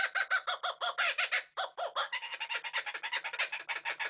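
Laughing kookaburra calling: a fast run of short, repeated notes with a brief break nearly two seconds in.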